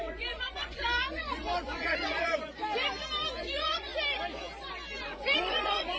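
Several people talking at once, their voices overlapping into an indistinct chatter.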